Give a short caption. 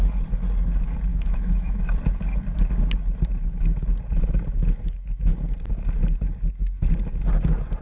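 Riding a mountain bike along a snowy trail: a continuous low rumble of wind buffeting the microphone and tyre noise, with scattered clicks and rattles from the bike. The rumble dips briefly a few times.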